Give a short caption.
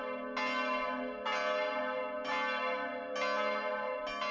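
Several bronze church bells swinging and ringing together, heard close up inside the bell tower. Their clapper strikes follow one another closely and overlap, and each stroke rings on.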